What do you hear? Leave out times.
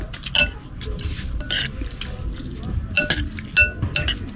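Dishes and cutlery clinking: a few sharp, ringing clinks.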